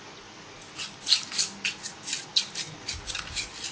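Metal spoon scraping and clicking against a steel bowl as it stirs a thick yogurt-and-spice marinade, a quick irregular run of short strokes starting about a second in.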